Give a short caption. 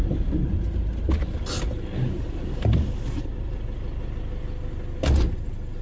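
Toyota Hilux driving slowly through town streets.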